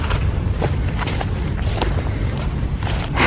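Footsteps through grass and dry leaves, a scatter of faint crunches over a steady low rumble, with a louder rush near the end.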